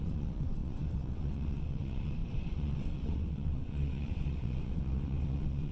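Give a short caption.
Tokaido Shinkansen train running: a loud, steady low rumble with a faint hiss higher up, unchanging throughout.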